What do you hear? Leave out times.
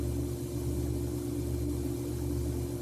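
Steady low mechanical hum with a slow, even throb and a constant mid tone above it, unchanging throughout.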